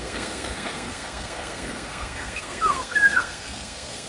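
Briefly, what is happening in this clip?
Bird calls.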